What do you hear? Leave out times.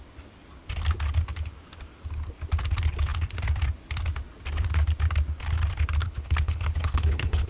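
Typing on a computer keyboard: quick runs of keystroke clicks.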